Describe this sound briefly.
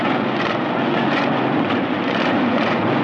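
Several motorcycle engines started and running together as a group, loud and steady.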